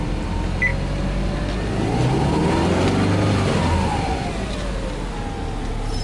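Subaru Legacy 2.0GT spec.B's turbocharged EJ20 flat-four engine idling, heard from inside the cabin, blipped once to about 3,000 rpm about one and a half seconds in, its pitch rising and then falling back to idle.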